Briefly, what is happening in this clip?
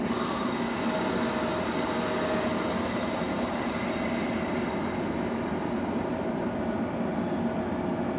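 Virginia Railway Express commuter train's stainless-steel bi-level cars rolling past: a steady rumble and rattle of wheels on rail, with a few thin whining tones from the wheels.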